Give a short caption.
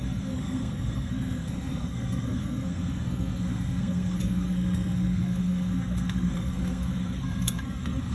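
Jet airliner's engines at taxi idle, heard from inside the passenger cabin as a steady low rumble with a constant hum. A couple of faint clicks sound over it.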